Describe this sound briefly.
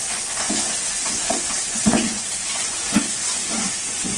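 Fried rice sizzling in a frying pan while being stirred.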